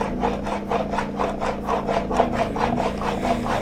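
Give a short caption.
Plane blade being rubbed back and forth on a 16,000-grit Shapton glass water stone in quick, steady strokes, the final polishing stage of sharpening.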